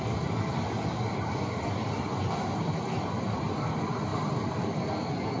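Steady, loud din of a game arcade, the many machines' sounds blending into a dense rumbling noise.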